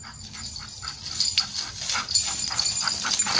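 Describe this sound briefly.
Airedale terrier barking over and over in a steady series, a search-and-rescue dog's bark alert.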